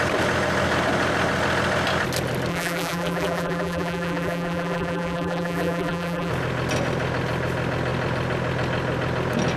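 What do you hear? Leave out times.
An engine running steadily.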